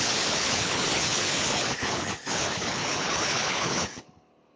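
Compressed-air blow gun hissing steadily as its nozzle blows out freshly tapped head bolt holes in an engine block, clearing chips and oil before thread inserts go in. The air dips for a moment just after two seconds and cuts off sharply about four seconds in.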